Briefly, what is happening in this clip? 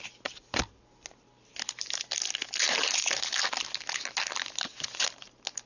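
Plastic wrapper of a trading-card pack being torn open and crinkled.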